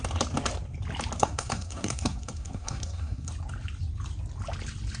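Quick, irregular splashes and slaps in shallow muddy water, many close together in the first two seconds and then fewer, over a steady low rumble.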